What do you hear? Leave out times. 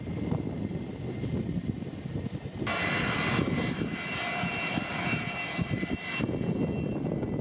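Jet airliners taxiing with their engines at idle, a steady whine and hiss.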